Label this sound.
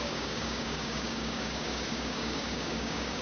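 boat engine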